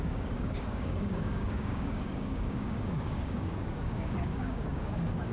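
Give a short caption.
Steady low rumble of city traffic, with a bus engine among it, and faint voices of passers-by.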